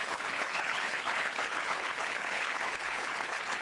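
Theatre audience applauding, dense steady clapping throughout.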